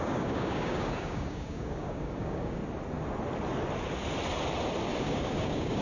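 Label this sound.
ocean surf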